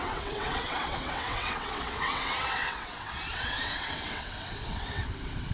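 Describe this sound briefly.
Electric brushless 6S radio-controlled cars running hard on asphalt. Their motors whine, rising and falling in pitch with each burst of throttle, and it gets louder as a car passes close by.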